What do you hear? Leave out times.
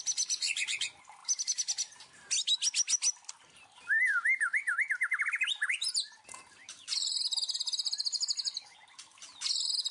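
White-rumped shama giving its kretekan.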